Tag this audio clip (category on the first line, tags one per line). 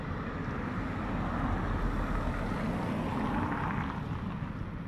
Sound effects > Vehicles
Car
Field-recording
Finland